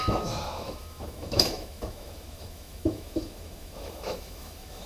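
Steel engine-stand parts and loose rusty square tubing being handled: one sharp metal clang at the start that rings briefly, then a few lighter knocks and clunks spread over the next few seconds.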